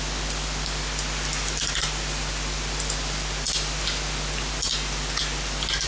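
Computer keyboard typing: a few scattered keystrokes and short clusters of key presses, over a steady low hum.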